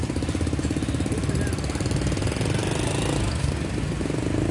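A vehicle engine running steadily, with a rapid, even pulsing.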